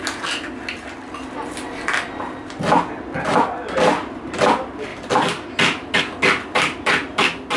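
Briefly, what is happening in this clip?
Kitchen knife chopping onion and celery on a wooden cutting board. A few light cuts come first.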